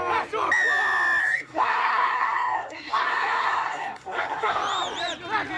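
Sideline spectators and players shouting and yelling over one another, with a single steady blast of a referee's whistle about a second in, lasting under a second.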